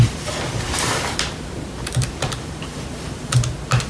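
Irregular light clicks of keys being pressed, a dozen or so spread over the few seconds, with a few soft low thumps among them.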